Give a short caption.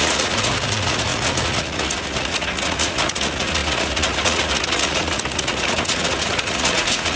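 Extremely heavy rain pouring down in a steady, dense hiss, with a low rumble coming and going underneath.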